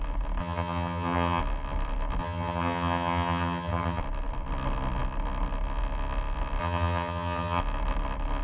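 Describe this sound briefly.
Quad bike engine running steadily as the bike rides along a gravel track, heard close from a camera mounted on the bike, its pitch rising and falling slightly a few times with the throttle.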